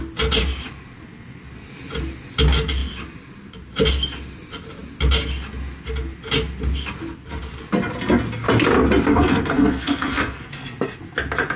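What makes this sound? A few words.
hand tool on wood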